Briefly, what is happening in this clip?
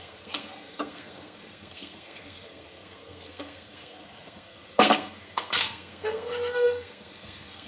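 A spatula stirring a thin curry gravy in a kadai, scraping and knocking against the pan.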